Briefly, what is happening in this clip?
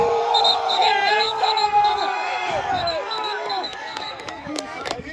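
A football team shouting a chant together in a pregame huddle.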